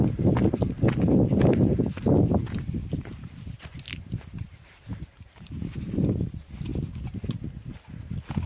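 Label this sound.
footsteps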